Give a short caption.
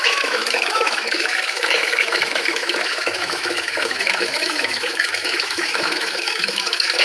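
Water running and splashing steadily into a plastic tub while a water buffalo drinks from it with its muzzle in the water.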